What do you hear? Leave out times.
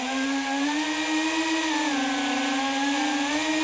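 FPV quadcopter's brushless motors and propellers whining, heard from the onboard camera, the pitch rising and falling with the throttle.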